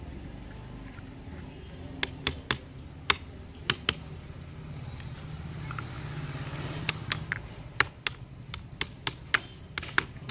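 Sharp metallic taps and knocks, irregular and coming faster near the end, as a flat steel bar is worked against the lead terminal posts of a lead-acid battery under assembly. A steady low rumble runs underneath.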